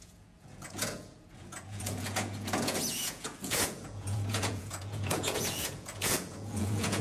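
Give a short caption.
Signode Predator 12 SS Auto automatic strapping machine working through its strapping cycles.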